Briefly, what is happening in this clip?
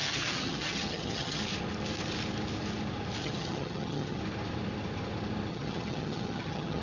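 Bell 4206D tractor's diesel engine running steadily at idle, a low even hum. A few sharp clicks and rattles stand out over it.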